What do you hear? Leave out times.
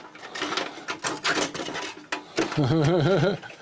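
Irregular plastic and metal clicks and rattles as a CD player's drive mechanism and tray assembly are handled and worked loose from the sheet-metal chassis.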